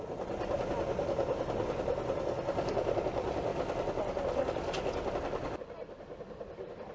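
A small engine running steadily with a dense drone. It drops abruptly in loudness and loses its high end about five and a half seconds in.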